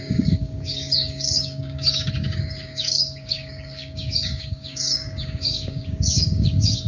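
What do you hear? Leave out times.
Small birds chirping.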